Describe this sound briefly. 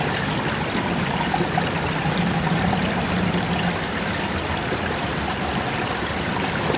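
Shallow creek water running and trickling steadily.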